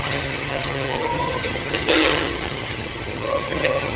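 Steady low rumble of background room noise, with a few short, faint hums of a voice and a brief rustling burst about two seconds in.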